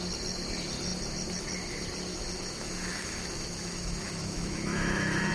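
Steady insect chorus, a high pulsing buzz, over a low hum. About four and a half seconds in, a louder humming tone with several pitches comes in.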